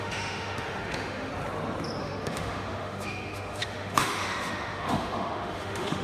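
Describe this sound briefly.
Badminton rackets striking a shuttlecock in a doubles rally: sharp hits at irregular intervals, over background chatter in a large hall.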